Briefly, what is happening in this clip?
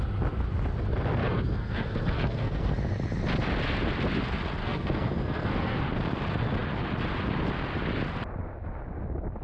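Wind buffeting a helmet-mounted microphone on a moving motorcycle.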